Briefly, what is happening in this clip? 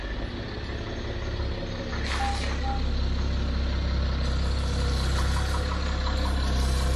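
A car engine running.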